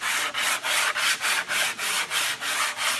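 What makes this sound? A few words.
sanding block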